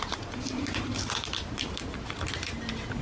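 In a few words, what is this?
plastic bag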